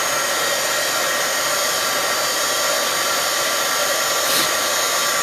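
Hand-held hair dryer running steadily, blowing over wet watercolour paper to dry the paint: an even blowing hiss with a faint steady motor whine.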